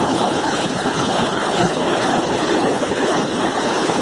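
Muddy floodwater rushing in a steady torrent: a constant, even noise.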